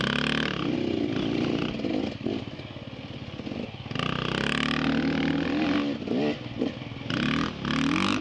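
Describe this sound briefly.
Dirt bike engines revving up and down as the throttle is opened and closed on a tight trail, the engine pitch rising and falling over and over. A few short rushes of noise cut in along the way.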